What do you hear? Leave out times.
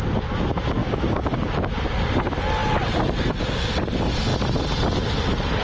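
Loud, steady wind rush buffeting the microphone of a camera on a road bike riding at race speed in a pack.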